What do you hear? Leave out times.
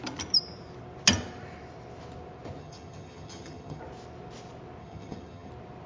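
Workbench handling sounds.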